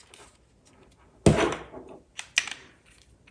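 A GoPro camera and GoPro Volta grip being handled and fitted together: one sharp plastic knock about one and a half seconds in, then a few lighter clicks.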